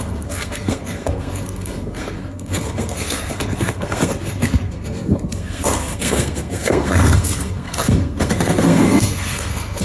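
A utility-knife blade slitting packing tape along the seams of a cardboard box: irregular scraping and rustling of tape and cardboard, with several sharp clicks and knocks in the second half as the blade and hands strike the box.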